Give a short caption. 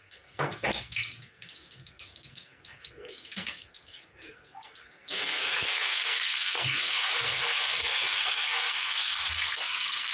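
Light clicks and taps of steel utensils.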